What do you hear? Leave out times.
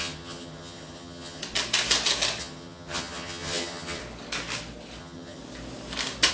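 Small foil-plastic sachet of powdered peach drink mix crinkling as it is shaken and tapped to pour the powder into a bowl, in several short bursts.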